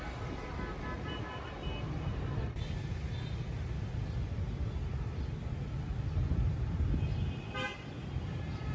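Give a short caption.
Wind rumbling on the microphone over distant street traffic.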